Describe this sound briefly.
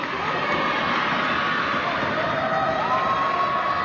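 Crowd of spectators cheering, with children shouting, in a large indoor sports hall during a roller-skating race.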